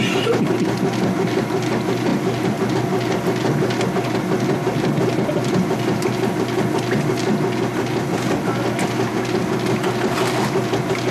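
Top-loading washing machine running, its agitator churning water in the tub with a steady, rhythmic mechanical sound.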